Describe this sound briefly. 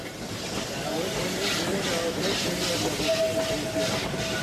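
Steam train rolling along at speed, heard from an open passenger car.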